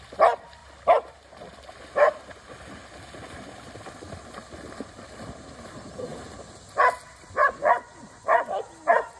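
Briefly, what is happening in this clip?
A dog barking.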